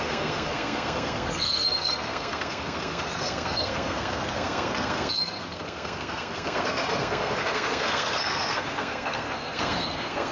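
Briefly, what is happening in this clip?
Diesel engines of heavy three-axle tipper trucks and construction machinery running steadily.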